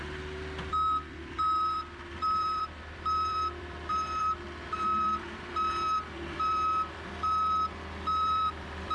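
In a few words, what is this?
backup alarm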